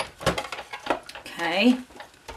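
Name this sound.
paper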